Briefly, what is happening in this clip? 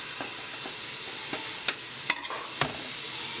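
Beef masala with onions and green chillies sizzling in an aluminium pressure-cooker pot while it is stirred with a wooden spatula.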